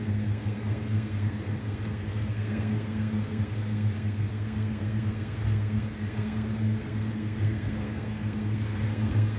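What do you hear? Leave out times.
Freight train wagons rolling past on the rails: a steady rumble with a low hum, with no horn or sudden clanks standing out.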